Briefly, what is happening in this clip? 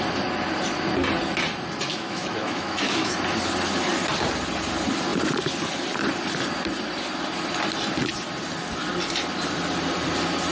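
Steady kitchen background hum, with scattered knocks and clatter as cookware, a mould and cling film are handled on a steel worktop.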